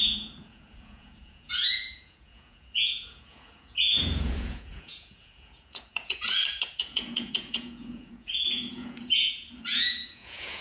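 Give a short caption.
Chinese painted quails calling.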